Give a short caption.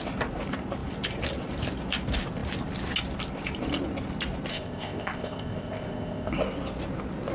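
Close-miked eating sounds: wet chewing and lip smacking, with squelching as food is mixed and picked up by hand, heard as many irregular sharp clicks.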